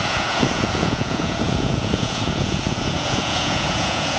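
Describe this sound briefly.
Boeing 737-900's twin CFM56-7B turbofan jet engines at taxi power: a steady rushing hum with a high whine.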